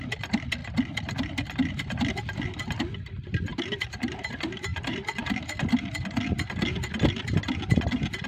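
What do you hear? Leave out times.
Chinese-made small single-cylinder diesel engine running steadily with a rapid, even chug, driving a centrifugal irrigation water pump.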